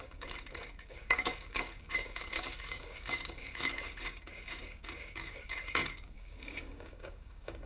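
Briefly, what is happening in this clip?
Glass jar of homemade granola tapped close to the microphones: long runs of rapid, even glassy clicks with the jar ringing.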